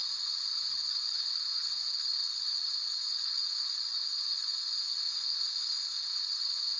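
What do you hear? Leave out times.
Steady, unchanging white noise: a constant high-pitched hiss with no low rumble, played as a continuous sleep sound for a baby.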